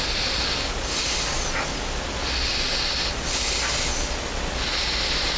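A person breathing through the nose close to the microphone, a breath about every second or so, over a steady low hum.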